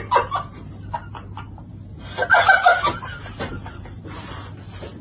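A person laughing in a quick run of short bursts, loudest about two and a half seconds in, with a few softer chuckles near the start.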